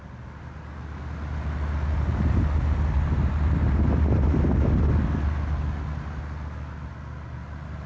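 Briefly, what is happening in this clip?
Antique NuTone wall exhaust fan running, its Morrill unit-bearing motor giving a steady low hum under a rush of air.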